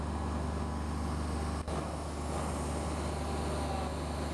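Airman PWP60S diesel engine welder-generator running steadily with a constant low drone. For the first couple of seconds an arc-welding arc crackles over it, then there is a brief dropout about two seconds in.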